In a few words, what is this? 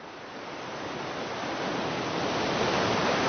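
ocean waves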